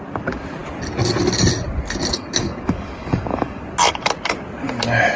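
Small metal screw-in hook being turned by hand into a wooden door post: light scraping and clicking of metal on wood, with a few sharper clicks about four seconds in.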